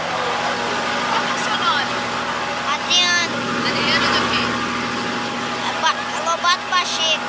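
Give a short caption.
Steady drone of a passenger riverboat's engine, with people's voices calling out over it now and then.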